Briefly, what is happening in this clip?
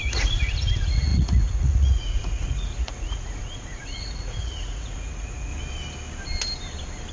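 Several songbirds chirping in short repeated phrases over a steady outdoor hiss.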